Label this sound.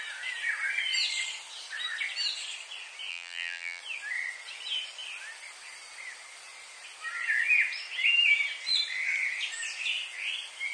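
bird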